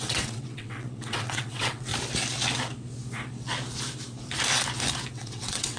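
Small embroidery scissors snipping through fabric in short, irregular cuts, with the fabric rustling as it is turned and handled.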